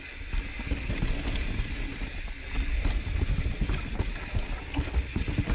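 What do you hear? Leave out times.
Mountain bike running fast down dirt singletrack: the rear freehub buzzes steadily as the rider coasts, and the tyres roll over dirt and roots. Short knocks and rattles come from the bike over bumps, with a low wind rumble on the microphone.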